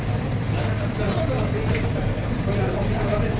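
A steady low hum with indistinct voices murmuring over it.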